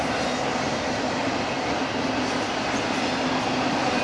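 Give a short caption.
BNSF freight train of mixed freight and intermodal cars rolling past: a steady rumble of steel wheels on rail.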